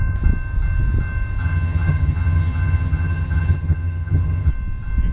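Railroad crossing bell ringing rapidly with a steady, even rhythm over a loud, steady low rumble.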